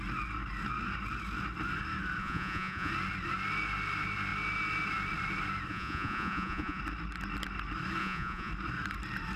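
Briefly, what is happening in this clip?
Dirt-track race car engine heard from inside the cockpit, running hard throughout.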